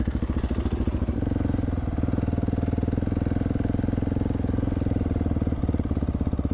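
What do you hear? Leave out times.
Motorcycle engine running steadily under way on a dirt road, heard from the rider's own bike.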